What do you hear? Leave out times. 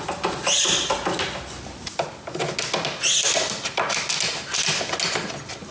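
Scattered light clicks and scrapes of metal assembly work: a hex key turning a bolt into the rowing machine's frame and a steel leg piece being handled against it, with a few brief rustles.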